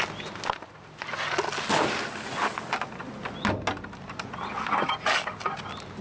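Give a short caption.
Footsteps on a wooden pontoon and the clanking of a metal bucket of boiler ash being carried and tipped into a metal skip, heard as an irregular string of sharp knocks, clanks and scrapes.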